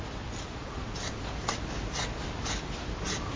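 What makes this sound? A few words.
scissors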